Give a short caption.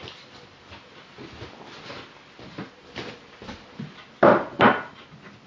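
Glasses and small objects being handled on a wooden cabinet close to the microphone: scattered light taps and clinks.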